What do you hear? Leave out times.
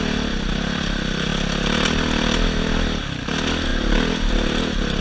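Dirt bike engine running under throttle along a rough trail, its pitch rising and falling as the rider rolls on and off the gas, with clattering knocks from the bike over bumps.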